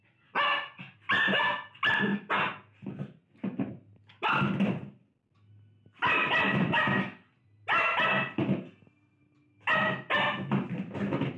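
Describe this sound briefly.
Lhasa Apso barking.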